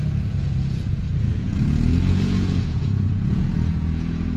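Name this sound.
UTV engine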